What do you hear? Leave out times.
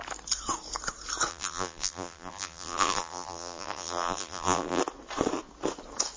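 A person biting and chewing hard pieces of moulded coloured ice, making a dense, continuous run of crunches and cracks.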